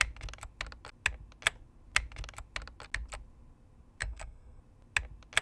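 Typing on a computer keyboard: about twenty quick, irregular keystroke clicks, spelling out a short line, with a pause of almost a second a little past halfway.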